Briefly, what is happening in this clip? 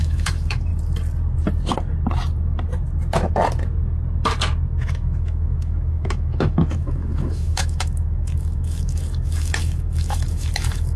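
Spoon scraping and clicking against a bowl in irregular taps as rice is mixed with margarine and seasoning sauce, over a steady low hum.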